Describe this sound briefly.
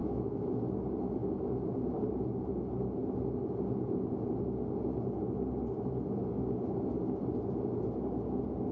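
Dash 8 Q400's Pratt & Whitney PW150A turboprop and six-bladed propeller at ground idle, heard from inside the cabin as a steady hum made of several low tones.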